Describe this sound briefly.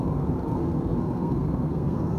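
Steady cabin drone of a jet airliner in cruise: engine and airflow noise, loud and even, with a faint steady hum.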